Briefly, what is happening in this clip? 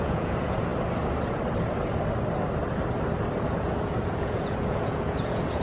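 Steady low harbour rumble with a faint steady hum under it, and small bird chirps a few times.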